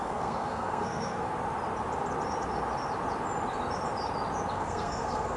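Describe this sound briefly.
Outdoor ambience: a steady background noise, with many faint, short high chirps and twitters from small birds scattered throughout.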